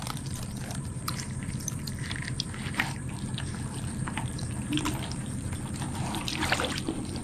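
Water splashing and dripping as a loach trap is handled and emptied, with scattered small knocks and clicks. A steady low hum runs underneath.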